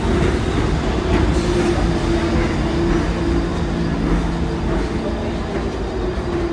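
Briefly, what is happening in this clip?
New York City Subway train running in the station.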